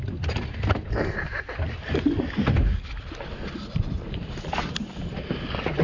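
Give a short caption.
Wind rumbling on an action camera's microphone aboard a small boat at sea, with rustles and knocks from gloved hands and a jacket handling a fish.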